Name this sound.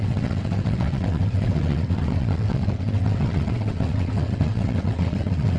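race car engine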